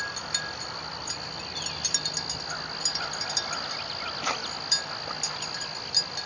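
A small bell on a hunting beagle's collar, jingling in quick, irregular clinks as the dog moves through the grass. A thin, steady high tone rings behind it and stops near the end.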